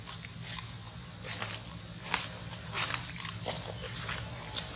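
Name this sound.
insects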